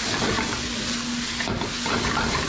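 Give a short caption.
Chicken, garlic, ginger and scallions sizzling hard in a wok over a high-heat burner, while a spatula stirs and knocks against the wok. A steady hiss of frying runs under scattered sharp scrapes and clicks.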